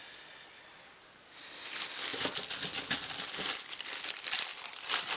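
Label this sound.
plastic bag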